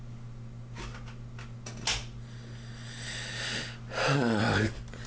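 Steady low hum of a fan in a small room. A click comes about one and a half seconds in. Near the end a person draws a breath and lets out a short groan that falls in pitch, the loudest sound here.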